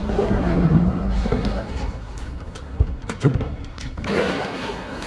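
A small bass being swung out of the water into a bass boat, with splashing and rumbling handling noise at first, then sharp knocks a few seconds in as the fish lands and flops on the deck.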